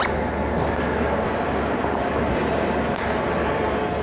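A nylon cable tie zipping briefly through its ratchet as it is pulled tight, just after the start, then a single sharp click about three seconds in.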